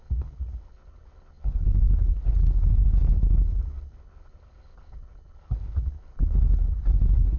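Typing on a laptop keyboard, heard as dull low thumps with faint clicks. It comes in two runs of keystrokes, from about one and a half seconds in and again near five and a half seconds in.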